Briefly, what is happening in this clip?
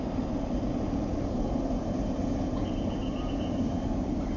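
Air-ambulance helicopter's turbine engines running on the ground.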